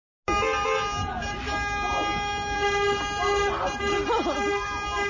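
A car horn held down in one long, steady blast of about five seconds that starts suddenly after a brief silence and cuts off near the end, with people's voices over it.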